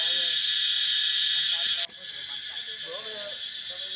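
Steady, high-pitched insect drone with faint voices underneath; about halfway through it drops suddenly to a quieter level.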